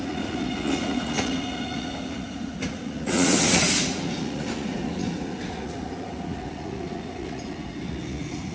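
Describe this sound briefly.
New Alstom electric passenger train rolling slowly over yard track: a steady low drone of motors and wheels.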